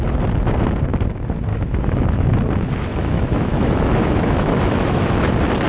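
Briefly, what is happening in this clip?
Freefall wind rushing over the microphone of a skydiver's camera: a loud, steady rush of air buffeting the mic.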